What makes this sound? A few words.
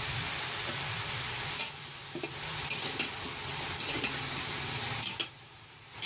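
stirring pot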